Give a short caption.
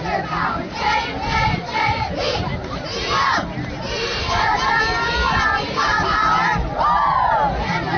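Middle school cheerleaders shouting a cheer in unison, high girls' voices in rhythmic call bursts.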